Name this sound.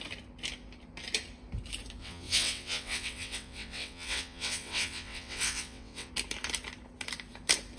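plastic packet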